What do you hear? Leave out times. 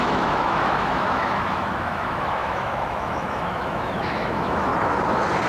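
John Deere 7830 tractor's six-cylinder diesel engine running steadily under load while ploughing, heard as a continuous drone.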